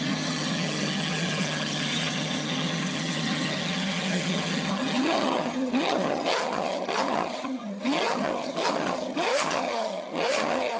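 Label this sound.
sports car engine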